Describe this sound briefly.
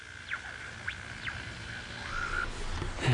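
Car radio being tuned between stations: a faint hiss with a steady whine and several brief whistling sweeps as the dial turns.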